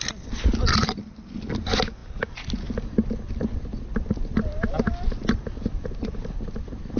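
A Border Collie running through forest undergrowth with a camera on its body: dry stalks and ferns rustling and scraping against the camera, then its paws thudding in a quick rhythm of about three steps a second. A short faint wavering tone comes about four and a half seconds in.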